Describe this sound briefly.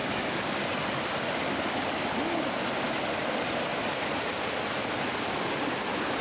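Small stream pouring over a rocky step in white water: a steady, even rush of water.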